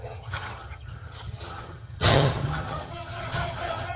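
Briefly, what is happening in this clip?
Indistinct shouted voices of several people, calls that rise and fall in pitch, between loud bursts of noise.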